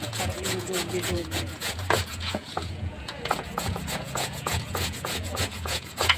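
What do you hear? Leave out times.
Green papaya being grated by hand on a flat metal grater over a stainless steel bowl: quick, repeated rasping strokes.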